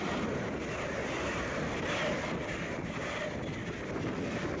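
GWR Class 802 bi-mode intercity train passing close at speed without stopping: a loud, steady rush of wheels on rail and air as the carriages go by, swelling in as the front of the train arrives.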